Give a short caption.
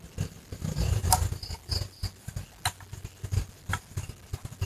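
Plastic casing of a Sony portable radio being handled and turned over.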